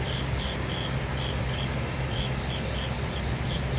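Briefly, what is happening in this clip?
Insect chirping.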